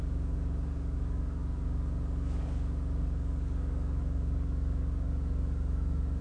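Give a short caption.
A steady low machine hum.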